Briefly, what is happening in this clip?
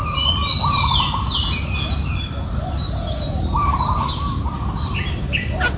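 Several birds calling and chirping.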